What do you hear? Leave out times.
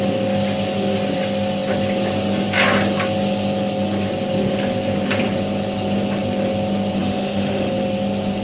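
Światowit M4 impeller washing machine running a wash: its EDA SED-110-4 capacitor-run motor hums steadily while the impeller churns the laundry through the water.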